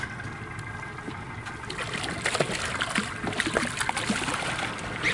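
A hooked giant trevally thrashing at the surface beside the boat hull, water splashing and spattering in a quick irregular patter that picks up about one and a half seconds in.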